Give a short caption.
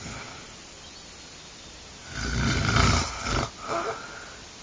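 A man snoring.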